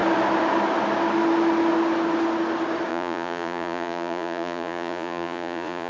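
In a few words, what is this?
train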